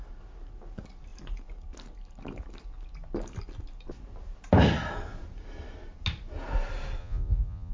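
A man drinking from a glass bottle: faint gulps and small liquid clicks. About four and a half seconds in comes a sudden loud knock that rings off briefly, followed by a single click and a short breathy rush.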